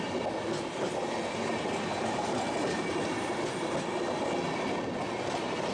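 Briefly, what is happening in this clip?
Air-conditioned passenger coaches of an express train rolling slowly past at caution speed: a steady rumble of wheels on rail with a clickety-clack over the rail joints.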